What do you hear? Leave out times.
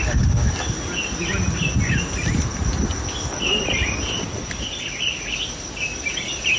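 An insect trilling steadily at a high pitch, with scattered short bird chirps.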